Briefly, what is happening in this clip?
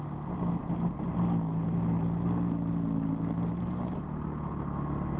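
Toro 518 ZR Power Clear snow blower's small four-stroke engine running hard while cutting through deep, heavy snow, its pitch dipping and recovering again and again as the load changes.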